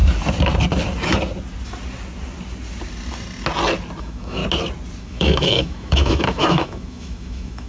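Handling noise: a cord rubbing and scraping with a few light knocks, scattered, with a quieter stretch in the middle.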